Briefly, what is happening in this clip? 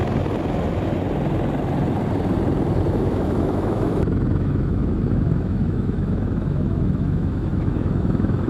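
CH-53 heavy transport helicopter running on the ground with its rotors turning: a dense, steady rotor and turbine roar.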